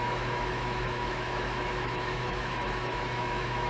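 Indoor bike trainer being pedalled, a steady whir with a faint high hum.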